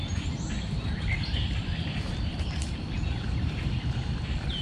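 Outdoor pond-side ambience: a steady low rumble with scattered faint bird chirps.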